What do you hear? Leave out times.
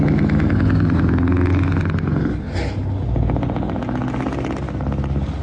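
Scania trucks' diesel engines running as the rigs drive off and turn, heard across several quick cuts.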